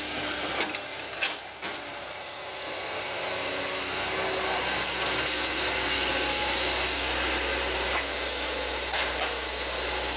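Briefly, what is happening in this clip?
Hitachi Zaxis 110MF hydraulic excavator's diesel engine running under load while it digs mud out of a ditch, with clanks and knocks from the boom and bucket.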